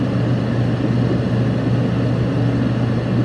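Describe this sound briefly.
Steady low hum with a faint hiss: classroom background noise, with no speech and no distinct events.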